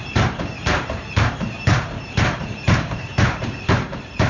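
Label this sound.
tea machine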